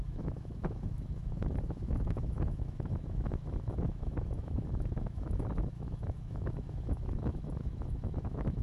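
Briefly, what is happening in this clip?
A moving Cambodian tuk-tuk, a motorbike-drawn passenger carriage, heard from inside: wind buffeting the microphone over a steady low rumble, with frequent clatter and knocks from the carriage on the road.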